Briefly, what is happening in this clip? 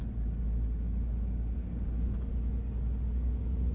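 Scania R480 truck's diesel engine running steadily under load with road noise, heard from the cab.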